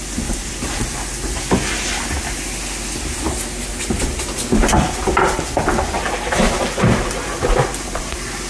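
A spoon clattering and scraping in a frying pan, a quick run of knocks about halfway through with the loudest one near the end, as flour is stirred into the fat to start a gravy.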